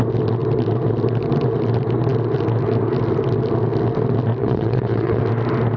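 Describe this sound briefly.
Steady wind rumble and road noise on a bike-mounted action camera riding at about 25 km/h, a constant low drone with no letup.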